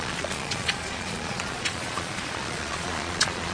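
Mouth sounds of people eating: scattered sharp smacking clicks of chewing, about one a second, over a steady background hiss.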